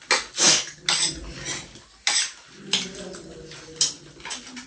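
Mukbang eating noises: a handful of short, sharp crunches and clinks spread through the few seconds, from crisp pani puri and chatpate being eaten off plates with spoons.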